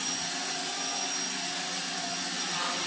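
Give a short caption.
Blade mCP X brushless micro RC helicopter in flight, its rotor and motor giving a steady high whine and buzz.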